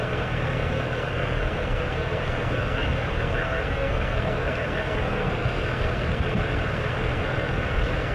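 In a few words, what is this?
road traffic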